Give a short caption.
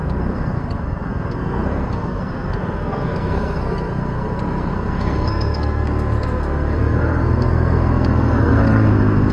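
Steady riding noise from a motorbike in city traffic: its engine running, with wind and road noise.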